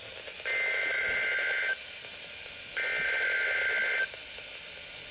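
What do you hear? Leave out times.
NOAA Weather Radio test heard through a weather-alert receiver's speaker.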